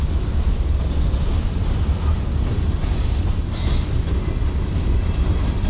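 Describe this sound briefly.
Freight train of covered grain hopper cars rolling past with a steady, heavy rumble of wheels on rail.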